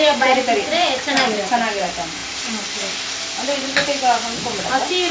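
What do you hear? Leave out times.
Fenugreek greens sizzling in hot oil in a pan while a steel spatula stirs and scrapes them, sautéed until they wilt and lose their raw smell.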